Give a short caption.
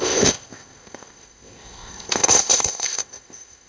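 Handling noise.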